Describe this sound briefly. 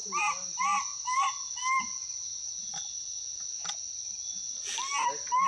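Steady high-pitched drone of insects.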